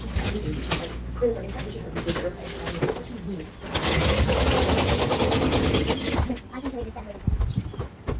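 Small plastic wheels of a child's toy stroller knocking and clicking as it is pushed over a floor. From about four seconds in comes a louder, dense rattle for two or three seconds as the wheels roll across the gaps between wooden deck boards.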